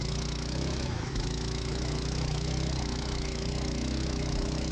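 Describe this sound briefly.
Mega Moto 212 mini bike's 212cc single-cylinder engine running at a fairly steady speed while the bike is ridden, with a few brief dips in revs. A constant hiss of wind and rattle lies over it.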